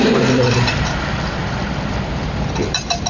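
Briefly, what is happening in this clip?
Metal wire whisk clinking and scraping against a ceramic bowl as sauce is scraped out into a saucepan.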